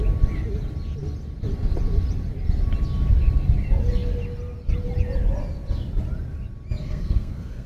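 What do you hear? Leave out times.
Birds chirping and calling, many short scattered chirps with a few longer whistled notes, over a steady low rumble, with a few abrupt breaks.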